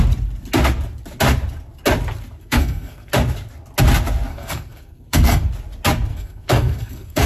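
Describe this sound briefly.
Boat flotation foam being dug and hacked out of a fibreglass hull by hand.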